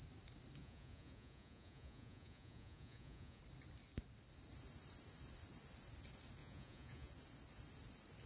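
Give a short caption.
Night-time forest insects.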